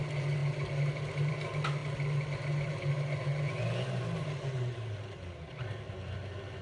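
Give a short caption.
Tilt-head stand mixer running on high, its beater creaming butter, sugar and eggs in a stainless steel bowl, a steady motor hum.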